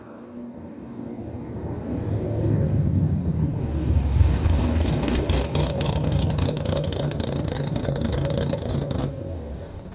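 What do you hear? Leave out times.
Cammed Camaro SS's LS V8 revving hard in repeated surges with tires squealing as it spins donuts.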